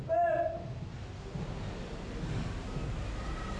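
A short shouted word about half a second in, then low steady background noise with no pad strikes, in a pause between punching combinations on focus mitts.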